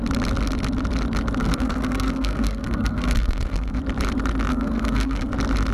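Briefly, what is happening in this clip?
Steady loud wind rush and low rumble on an action camera's microphone while riding a mountain bike along a wet paved road in the rain.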